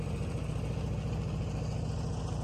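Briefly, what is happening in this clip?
An engine boat's motor running steadily with a low hum.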